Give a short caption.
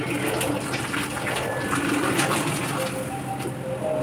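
Potato chips frying in hot oil in a kadai, a steady sizzle with a few light clinks of a spatula against the pan.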